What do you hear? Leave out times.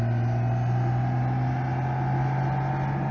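Diesel engine of a 1998½–2002 Dodge Ram, a 5.9-litre Cummins inline-six with a VP44 injection pump, running under load on a chassis dyno with 100-horsepower injectors during an opacity test.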